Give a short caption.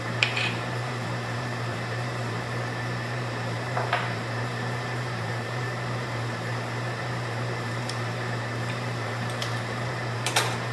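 Steady low mechanical hum of laboratory room equipment, with a few scattered light clicks and taps from handling a micropipette and a screw-cap bottle of water on the bench.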